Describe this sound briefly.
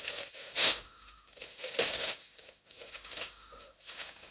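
Gift wrapping paper being ripped and crumpled by hand in a series of quick tears.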